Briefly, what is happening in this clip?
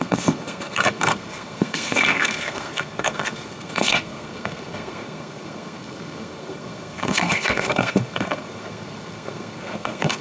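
Hands handling a plastic Pokémon game tag and trading cards on a table: scattered clicks and taps of the tag being set down, with rustling and sliding of card stock in short bursts. A few sharp clicks stand out among the softer handling noise.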